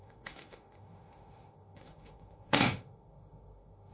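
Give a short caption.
Plastic Rubik's cube layers being turned by hand: scattered soft clicks.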